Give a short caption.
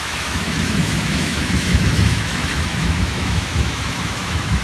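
Steady rain falling on foliage and the ground.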